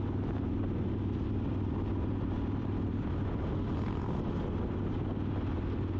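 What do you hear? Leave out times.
Harley-Davidson Fat Boy V-twin engine running steadily under a rider with road noise, heard from the bike itself.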